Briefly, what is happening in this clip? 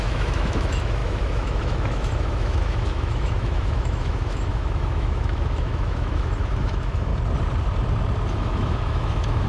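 A 1962 Massey Ferguson 35's 2.5-litre three-cylinder diesel engine running steadily as the tractor pulls a two-furrow mounted plough.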